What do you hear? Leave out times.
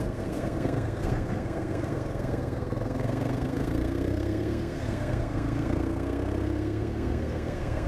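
Motorcycle engine running while riding, over a steady low rumble.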